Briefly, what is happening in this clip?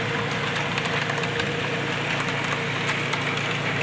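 HO-scale model train with a Bachmann 70-ton diesel switcher rolling along the track.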